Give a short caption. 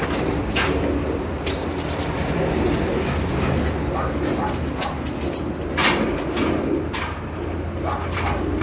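Pigeon cooing low and repeatedly, with scattered sharp clicks and rustles from a dog's leash being handled.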